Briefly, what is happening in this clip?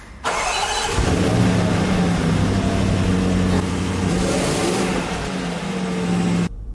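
Land Rover Defender's supercharged 5.0-litre V8 started by push button.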